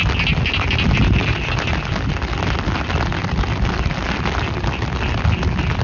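Steady rain falling close to the microphone, a dense spatter of drops.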